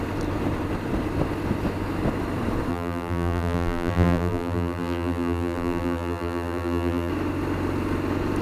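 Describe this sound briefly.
BMW R1200GS Adventure's boxer-twin engine running steadily at cruising speed, with wind and road noise.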